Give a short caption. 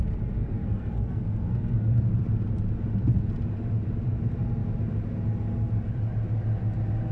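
Volkswagen Polo driving, heard from inside the cabin: a steady engine drone with tyre and road noise, its pitch shifting a little as the speed changes.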